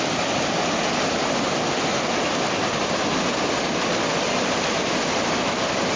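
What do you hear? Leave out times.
River water rushing over rocks in shallow rapids.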